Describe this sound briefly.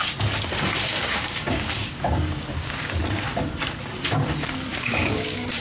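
Scattered knocks and rustles of firewood and sticks being handled and pushed into a metal stove, over a steady high-pitched buzz, with a few brief children's voices.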